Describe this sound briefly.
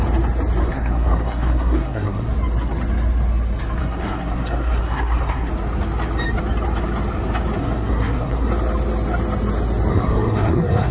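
Heavy earthmoving machinery running steadily, a continuous diesel engine rumble with a deep low end.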